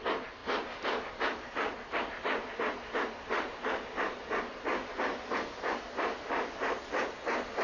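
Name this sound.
steam locomotive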